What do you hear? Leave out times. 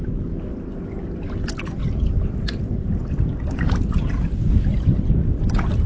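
Steady low rumble of wind and water around a fishing boat, with a few scattered light clicks.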